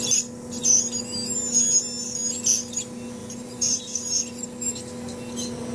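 Water-cooled ultrasonic dental scaler working tartar off a dog's canine at the gum line. It gives high-pitched squeals that shift in pitch and come and go, over a steady low hum.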